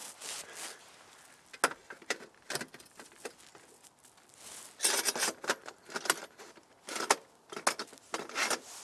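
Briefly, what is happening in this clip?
Metal tent-mounting brackets with their screws clinking and scraping against the aluminium roof-rack rail as they are handled and slid into it, in irregular clicks and short rattles.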